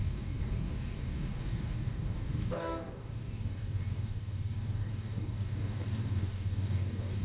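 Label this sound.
train horn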